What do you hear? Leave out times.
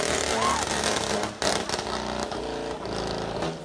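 BMW M3 engine revving hard and held at high revs, as for a launch-control start.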